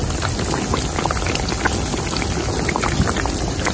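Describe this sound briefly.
Chapli kababs deep-frying in a pan of hot oil: a steady sizzle with many small crackling pops.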